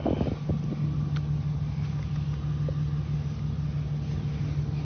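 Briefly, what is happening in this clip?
A Chevrolet Silverado 2500HD pickup idling with a steady low hum.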